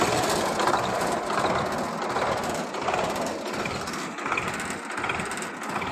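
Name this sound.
tractor engine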